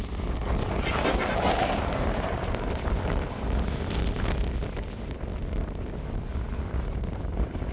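Wind buffeting the microphone, a constant low rumble with rushing noise over it that swells loudest between about one and two seconds in.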